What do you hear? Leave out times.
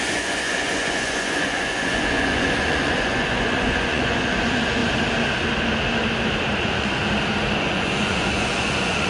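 E7 series Shinkansen train pulling into the platform and braking to a crawl. Its electric whine sits in several tones that glide steadily down in pitch as it slows.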